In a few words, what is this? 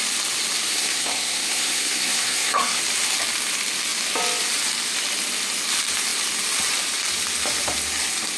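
frying food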